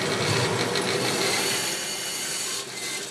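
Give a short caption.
Bandsaw running with its blade cutting through a thick block of solid wood; the cutting noise swells and eases as the block is fed through.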